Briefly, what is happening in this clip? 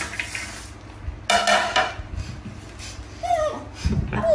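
Baby macaques calling.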